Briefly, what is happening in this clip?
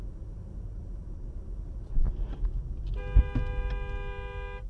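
Steady low road and engine rumble of a car driving.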